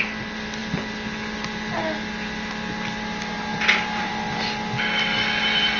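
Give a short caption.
Steady electrical hum.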